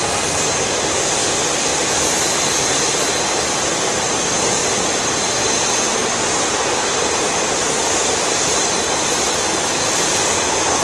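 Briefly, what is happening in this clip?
Jet engines of a four-engined Airbus A340-600 (Rolls-Royce Trent 500 turbofans) running at taxi power: a steady, loud rush with a high, even whine over it.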